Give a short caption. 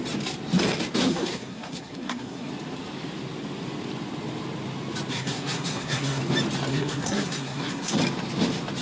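Isuzu NPR 4WD truck driving over a rough dirt track: the engine runs steadily under constant rattling and clattering.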